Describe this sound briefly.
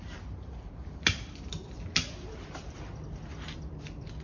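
Bonsai scissors snipping branches off a young cedar.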